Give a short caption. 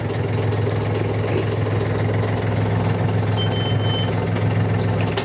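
Sailing yacht's inboard diesel engine idling steadily.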